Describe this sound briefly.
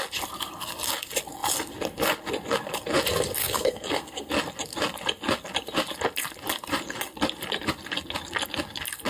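Close-miked eating sounds: a person biting and chewing food.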